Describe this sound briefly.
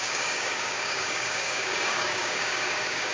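Dyson Ball Multifloor vacuum cleaner running steadily with its crevice tool, sucking up rice and small hard debris from carpet: bursts of hissing rattle come and go several times as the grains are pulled through the tool and hose.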